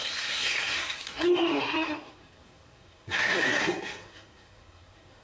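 A TV test-pattern beep, cut off after a moment, followed by a burst of TV static hiss used as an edit transition. Then two short vocal sounds from a woman, the louder one about three and a half seconds in.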